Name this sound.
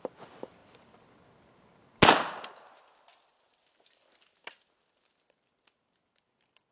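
rifle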